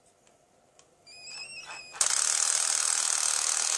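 Cordless screwdriver run from a 12 V supply: a click, then the motor whirs up with a short rising whine about a second in. From a little past two seconds it is loaded against something and its torque clutch slips and ratchets loudly and steadily, the motor drawing about 6.5 amps at the maximum clutch setting.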